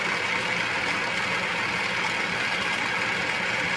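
Atlas 618 metal lathe running steadily, a continuous motor and drive whir with no cut or other event.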